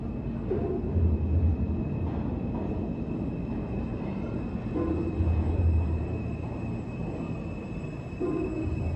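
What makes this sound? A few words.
subway train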